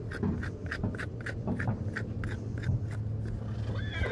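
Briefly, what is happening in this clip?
Farrier's driving hammer tapping horseshoe nails through a shoe into a horse's hoof.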